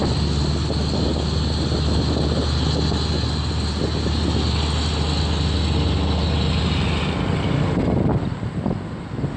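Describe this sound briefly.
Road noise from a vehicle driving close beside heavy trucks: gusty wind and rumble.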